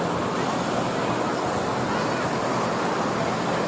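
Steady rushing outdoor noise with a faint murmur of voices from a large crowd of pilgrims walking on the courtyard.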